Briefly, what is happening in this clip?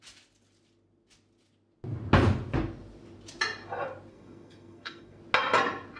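Glass and metal kitchenware clattering on a stone countertop: a glass baking dish being handled and a metal spoon clinking. The clatter comes in about four short bursts.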